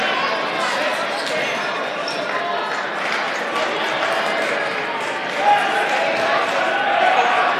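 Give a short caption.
Dodgeballs bouncing and smacking off the gym floor and players during a dodgeball game, under steady shouting and chatter from players and spectators in an echoing hall.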